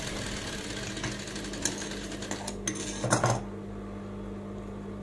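Hands rustling and shifting white fabric at an industrial sewing machine's needle, with a few small clicks and a louder fabric rustle about three seconds in, over a steady low hum.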